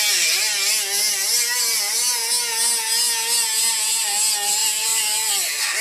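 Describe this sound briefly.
Milwaukee M12 cordless right-angle die grinder with a 3-inch non-woven abrasive disc grinding the face of a rusty cast-iron brake rotor. It is a steady high motor whine over a hiss of abrasion, and the pitch dips several times as the disc is pressed harder into the metal and the motor loads down.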